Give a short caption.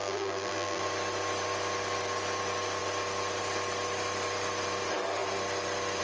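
Bridgeport-clone milling machine making a side cut with an end mill along a metal bar, fed as fast as its electric power feed will go; the fast feed is meant to keep the cut from chattering.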